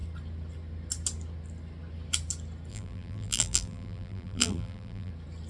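Scattered wet mouth clicks and lip smacks, about seven sharp ticks, some in quick pairs, from someone licking butter off their fingers after eating corn on the cob. A steady low hum lies underneath.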